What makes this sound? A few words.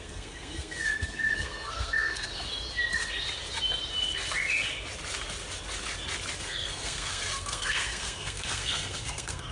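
bird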